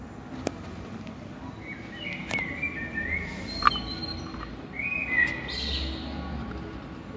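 Birds chirping faintly over low outdoor background noise, in two short runs of wavering chirps, with a few sharp clicks.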